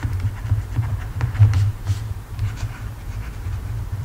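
Stylus scratching and tapping faintly on a tablet screen as words are handwritten, over a steady low hum.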